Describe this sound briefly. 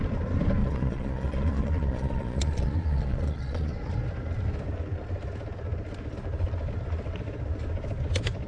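Mountain bike rolling along a dirt trail: a steady low rumble of knobbly tyres on the track and wind on the handlebar-mounted camera, with occasional sharp clicks and rattles.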